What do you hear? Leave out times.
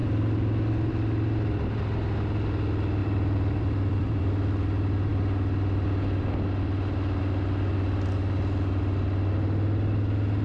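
Harley-Davidson V-twin motorcycle engine under way.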